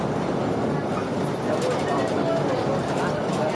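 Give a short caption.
Inside a King Long KLQ6116G city bus on the move: steady engine and road noise with a few short knocks and rattles from the body, and indistinct talking among the passengers.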